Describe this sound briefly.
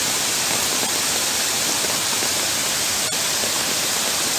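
Torrential rain and floodwater running over a paved walking path: a steady, even hiss of water that does not let up.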